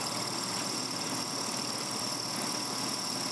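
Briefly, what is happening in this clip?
Milling machine running a homemade ball-form cutter that plunges a hemispherical mold cavity into an aluminum block: a steady motor hum under a high, even cutting whine.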